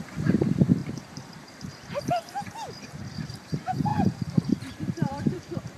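A warthog and Yorkshire terriers at play: a run of short, low, grunt-like sounds with a few brief high whines that rise and fall in the middle.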